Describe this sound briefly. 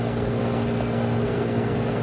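Engine-driven welding machine running steadily.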